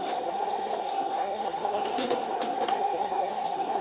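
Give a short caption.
Kitchen cooking sounds.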